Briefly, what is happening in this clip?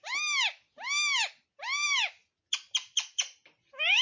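Alexandrine parakeet (pahadi tota) calling.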